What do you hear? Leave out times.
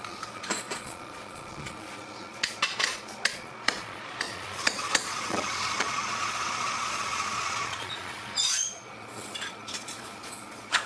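Metal hand tools clinking and tapping on small shock-absorber parts in an irregular series of sharp knocks, over a steady workshop machine hum.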